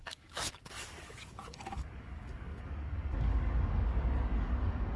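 Wind buffeting the microphone: a low rumble with hiss that grows louder about halfway through, after two short sharp clicks in the first second.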